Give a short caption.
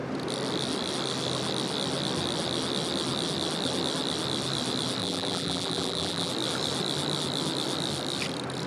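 Fly reel's click drag ratcheting rapidly as the reel handle is wound.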